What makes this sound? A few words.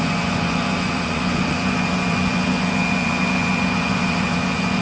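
machine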